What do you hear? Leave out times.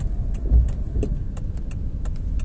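Inside a car's cabin: the steady low rumble of the car driving slowly, with raindrops ticking irregularly on the roof and windows.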